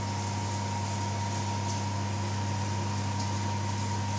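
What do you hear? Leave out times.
A steady machine hum with a constant thin whine and hiss, over onions gently frying in oil in a pan, with a few faint ticks.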